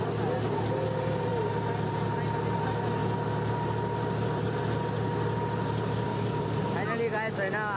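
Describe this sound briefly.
John Deere 5050D tractor's three-cylinder diesel engine running steadily while the tractor drives along.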